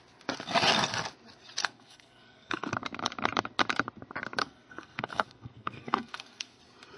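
Handling sounds at a tabletop zen garden: a short scrape as the terracotta saucer of sand is slid and set down, then a run of small clicks and taps as stones are picked over and handled.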